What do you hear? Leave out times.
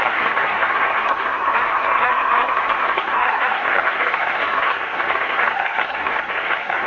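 Theatre audience applauding steadily for a dancer's bow.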